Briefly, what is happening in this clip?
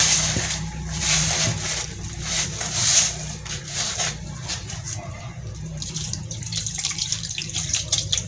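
Wire hand whisk stirring a thick, wet wholemeal wheat-flour batter in a plastic bowl, in repeated irregular wet strokes, over a steady low hum.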